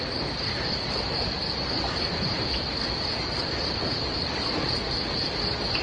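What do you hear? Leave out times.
Crickets chirping in a continuous, fast-pulsing trill held at one high pitch, with a thinner, higher hiss of more insects above it.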